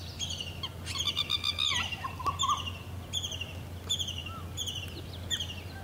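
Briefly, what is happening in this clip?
Birds calling.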